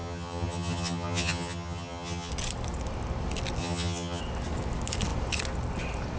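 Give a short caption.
Fillet knife slicing through a queen snapper's flesh along the backbone, giving scattered crackling clicks, over a steady low hum.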